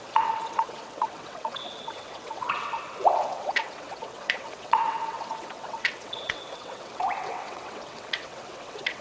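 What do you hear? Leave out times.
Shallow stream trickling and gurgling over a steady low rush, with frequent bright plinks and drips of water, the louder ones sliding down in pitch.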